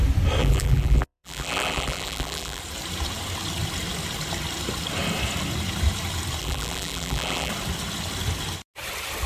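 Steady rushing of a small mountain stream, broken twice by brief dropouts. It opens with about a second of loud low rumble.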